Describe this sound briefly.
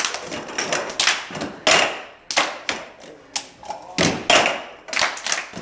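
Many people doing the cup game in unison: hand claps, taps and cups knocked and slammed on a wooden floor in a repeating rhythm.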